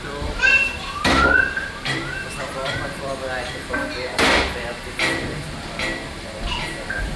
basel, dreispitz, shift festival, zelt, shift 4 kids
soundmap international
social ambiences/ listen to the people - in & outdoor nearfield recordings